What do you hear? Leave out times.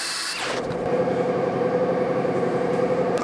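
Corded angle grinder grinding steel: a steady high whine with hiss.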